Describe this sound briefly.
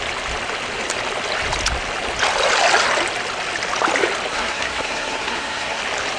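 Shallow river water running steadily, with occasional short splashes and sloshes of feet wading through it.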